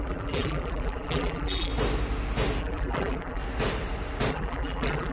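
Concrete mixer truck and concrete pump running together: steady diesel engine drone overlaid by a regular hissing clatter that repeats about three times every two seconds.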